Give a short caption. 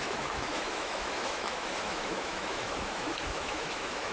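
Steady rush of flowing stream water, with scattered light clicks and snaps.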